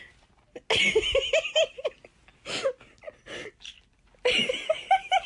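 Bursts of laughter, quick runs of 'ha-ha' pulses, about half a second in, again briefly in the middle, and hardest near the end.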